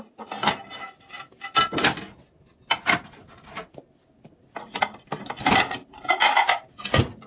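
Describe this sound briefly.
Ceramic dishes clinking and clattering as a dishwasher is unloaded: bowls and plates lifted out of the wire racks and set down, in irregular bursts of sharp knocks and clinks.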